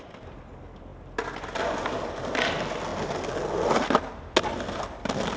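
Skateboard wheels rolling over stone paving with a steady rumble, broken by several sharp clacks and knocks as the board pops and lands on granite steps and ledges.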